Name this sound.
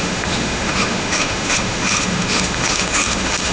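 tying thread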